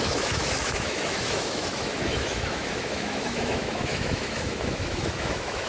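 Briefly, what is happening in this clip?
Sea waves washing and splashing against a flat stone ledge.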